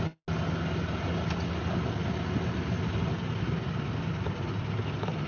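Golf cart running along as it is driven: a steady low motor hum with road and wind noise. The sound drops out for an instant about half a second in.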